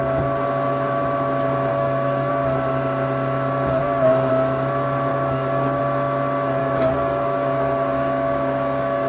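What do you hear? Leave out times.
Case 580C backhoe's engine running steadily, heard from the operator's seat as the boom and bucket are worked.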